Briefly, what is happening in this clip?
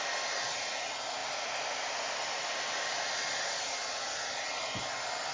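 Handheld hair dryer blowing a steady rush of air, aimed close at wet acrylic paint on a canvas.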